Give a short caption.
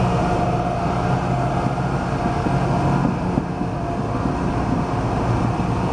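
Vintage streamlined passenger cars rolling slowly past on the rails, the wheels rumbling over the track with a steady high squeal.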